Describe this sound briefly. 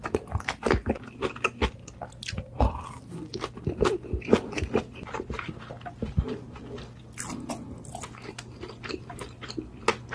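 Close-miked eating sounds of a person biting into and chewing food.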